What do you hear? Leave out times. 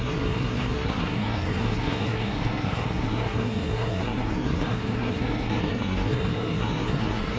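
Harley-Davidson Fat Boy Lo's V-twin engine running at a steady cruise, its pitch shifting only slightly, with a steady rush of noise around it.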